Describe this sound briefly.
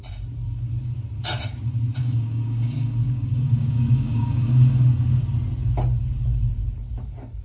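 Pan of tea with jaggery boiling on a gas stove: a steady low rumble that swells and eases, with a few sharp clicks.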